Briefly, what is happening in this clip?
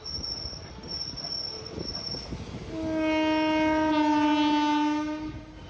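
Passenger train running on the rails, with a steady rumble and rattle of wheels over the track.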